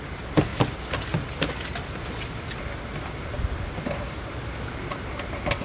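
Light, scattered clicks and taps of hands handling food in plastic bowls. They come in a cluster during the first two seconds, with one more near the end.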